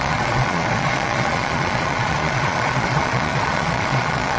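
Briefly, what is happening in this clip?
Running noise of a passenger train's last coach at speed: wheels on the rails making a steady, even noise with a constant hum of tones mixed in.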